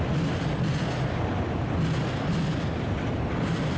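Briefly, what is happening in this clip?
Autorack freight cars rolling past on the rails.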